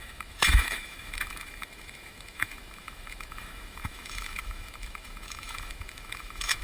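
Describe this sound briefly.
Shotgun shots at close range.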